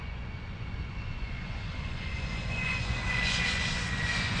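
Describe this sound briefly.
Jet fighter engines running: a whine that slowly falls in pitch over a low rumble.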